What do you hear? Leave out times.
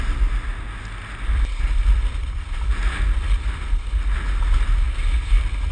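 Wind buffeting an action camera's microphone as a snowboard rides downhill, with the changing hiss of the board's base and edges scraping over groomed snow.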